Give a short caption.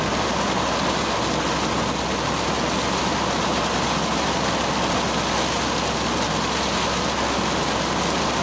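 Rain falling on the roof and windshield of a 2010 Kia Cerato, heard from inside the car's cabin as a steady, even hiss of drops.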